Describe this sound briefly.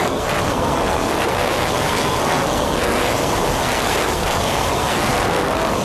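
Loud, steady wind rush buffeting a wing-mounted action camera's microphone in flight, over the electric motor and spinning propeller of an E-flite Timber Turbo RC plane.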